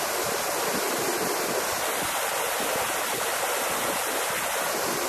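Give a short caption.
Water rushing steadily over rocks at a waterfall pool.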